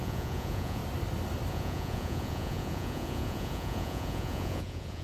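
Daikin VRV4 outdoor condensing unit running: a steady rush of air from its fan over a low hum. The sound drops and grows duller about four and a half seconds in.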